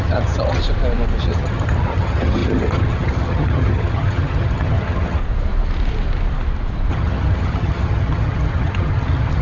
Musée dOrsay, Paris, France - (375) Soundwalk through the south side of the Seine
Soundwalk through the south side of the Seine to the Musée d'Orsay.
recorded with Soundman OKM + Sony D100
sound posted by Katarzyna Trzeciak
Île-de-France, France métropolitaine, France, 25 September